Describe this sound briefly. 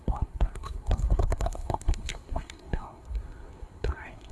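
Close-miked ASMR whispering mixed with many quick clicks and soft low thumps right at the microphone, the whispering coming in short patches.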